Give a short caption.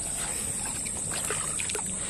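Shallow water sloshing and splashing at irregular moments, over a steady high-pitched hiss.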